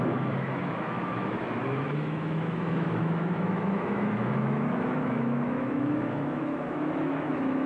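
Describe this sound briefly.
Heavy diesel engines of open-pit mining equipment, a loader and haul trucks, working.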